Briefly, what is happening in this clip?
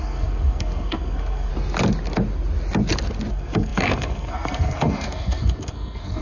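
Hands at the door of a snow-covered car.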